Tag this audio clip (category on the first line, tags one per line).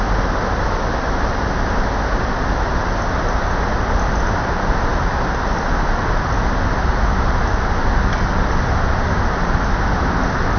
Soundscapes > Nature
soundscape
natural-soundscape
field-recording
alice-holt-forest
nature